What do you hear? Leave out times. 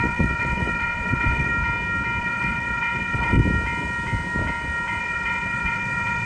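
Level-crossing warning bell ringing rapidly and steadily as the crossing gates come down, with gusts of wind rumbling on the microphone.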